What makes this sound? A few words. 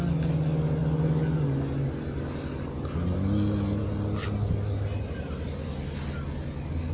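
humming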